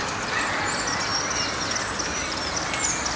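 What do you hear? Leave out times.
Birds calling and chirping over steady outdoor background noise.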